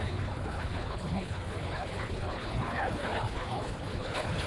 Aly., Lane, Tonghua St. - Walking in a small alley
Walking in a small alley, Traffic noise, Various shops
Taipei City, Taiwan, June 2015